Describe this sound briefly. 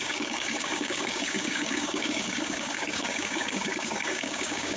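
Steady rushing of flowing stream water, an even loud wash of noise, with a few brief sharp ticks and rustles of leaves and stems being handled.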